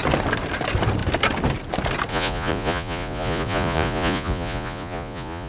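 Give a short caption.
A horse-drawn wagon on the move.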